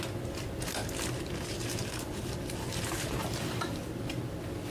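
Baby swing parts being handled while unpacked: a few light clicks and knocks, the sharpest about a second in, over faint room tone.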